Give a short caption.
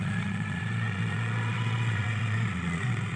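New Holland TS90 tractor's diesel engine running under load as it works a three-disc plough and front blade across the field.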